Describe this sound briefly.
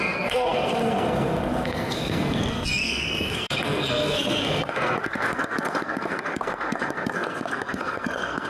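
Table tennis balls being struck with bats and bouncing on tables, a near-constant run of quick clicks from rallies at this and neighbouring tables, with background voices.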